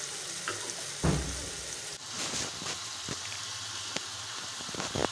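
Chicken and spices frying in a pan with a steady sizzle. A soft thump comes a little over a second in, and several light clicks and knocks follow in the second half.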